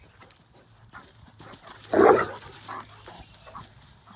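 A Great Dane gives one short bark about two seconds in, a play bark from a dog that is romping.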